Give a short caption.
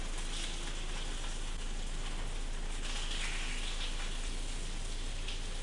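Cornstarch-coated flank steak slices searing in hot oil in a stainless-steel skillet over high heat: a steady sizzle.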